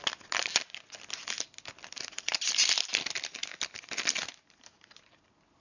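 Trading-card booster pack wrapper crinkling and tearing as it is opened by hand, a dense crackle that stops about a second and a half before the end.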